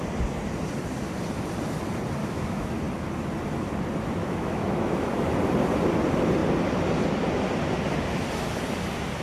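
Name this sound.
ocean waves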